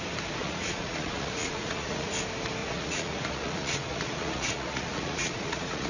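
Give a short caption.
High-speed draw-tape plastic bag making machine running: a steady mechanical hiss and hum.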